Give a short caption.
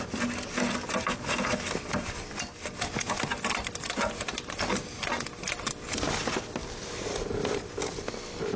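Hand tools working metal on an engine.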